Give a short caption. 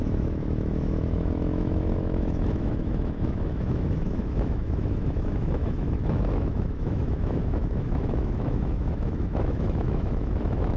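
Yamaha X-Max maxi-scooter riding along, its engine running steadily under a rush of wind on the microphone.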